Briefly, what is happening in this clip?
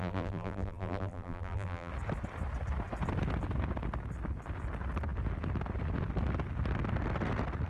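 Wind buffeting the microphone of a phone held up on a tandem bicycle freewheeling fast downhill, a loud, steady rush mixed with tyre noise on tarmac.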